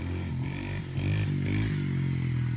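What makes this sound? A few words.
dirt bike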